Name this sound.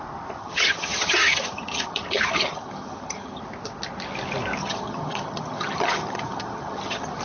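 fish splash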